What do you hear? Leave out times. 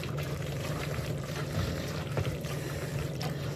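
A spoon stirring cooked macaroni and melted cheese in a pot, with wet squelching and many small clicks and scrapes of the spoon against the pot, over a steady low hum.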